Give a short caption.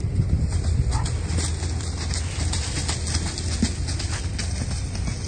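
A horse trotting on sandy, leaf-covered ground: soft, irregular hoofbeats and rustling. A steady low rumble of wind runs underneath.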